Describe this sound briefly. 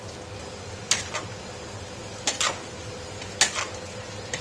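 Metal spatula scraping and clinking against a large aluminium wok as a cashew-nut stir-fry is stirred, a dozen or so irregular clinks over a steady low hum.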